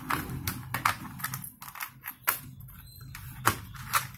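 A dozen or so light, irregular clicks and taps as fingers take pencils and instruments out of a metal geometry box, knocking them against the tin.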